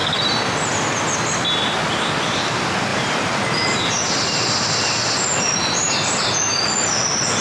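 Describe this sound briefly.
Small woodland birds singing and calling.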